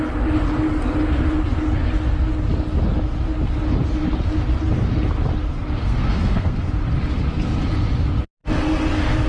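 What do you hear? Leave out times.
Wind rushing over an action camera's microphone while riding a mountain bike along a paved path, with the tyres rumbling and a steady hum underneath.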